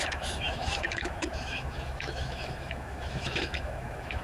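Footsteps through dry fallen leaves: irregular crunching and rustling, busiest at the start and around one and a half seconds in, then softer scattered rustles.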